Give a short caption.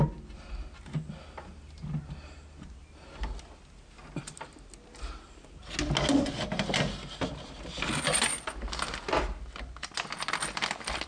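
Irregular metal knocks, clinks and rattles of parts being handled while an aluminum intake manifold, its fuel rail and the wiring connectors around it are fitted on a car engine.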